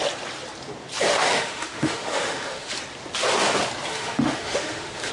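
Floodwater being bailed by bucket: water scooped from an ankle-deep flooded floor and poured out over a doorstep, splashing and sloshing, with two louder pours about a second in and about three and a half seconds in.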